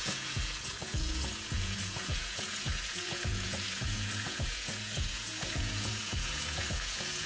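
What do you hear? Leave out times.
Diced potatoes, onion and freshly added tomatoes sizzling steadily in hot oil in a non-stick frying pan, stirred with a silicone spatula.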